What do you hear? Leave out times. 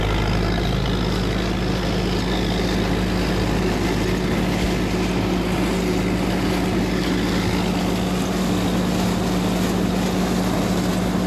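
IMT 577 DV tractor's diesel engine running steadily under load, pulling and driving a SIP Tornado 80 trailed corn picker through standing corn, with the picker's machinery running alongside.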